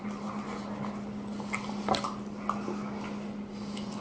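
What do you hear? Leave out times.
Close-up eating sounds: biting and chewing mouthfuls of McDonald's poutine, with small wet clicks and smacks, over a steady low hum.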